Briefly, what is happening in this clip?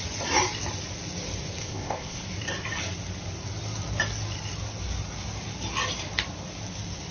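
Metal spatula stirring bitter gourd pieces in a steel kadhai, with irregular scrapes and clinks against the pan.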